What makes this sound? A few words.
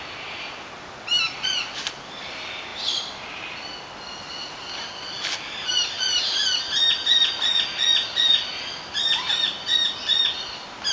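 bird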